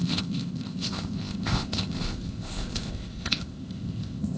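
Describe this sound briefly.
Gloved hands handling the layers of a crisp baked flatbread on a wooden board: soft rustling and crinkling with many small crackles and light scrapes. A low hum runs underneath.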